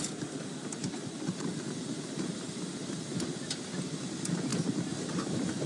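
Open safari game-drive vehicle driving along a sandy dirt track: a steady low engine and road rumble, with a few faint high ticks.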